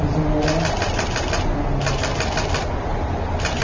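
Photographers' camera shutters firing in rapid bursts, about eight clicks a second, three bursts in a row, over a low murmur of voices.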